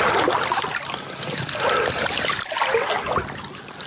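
River water sloshing and lapping, with a few light clicks and one sharper click a little past halfway, fading somewhat toward the end.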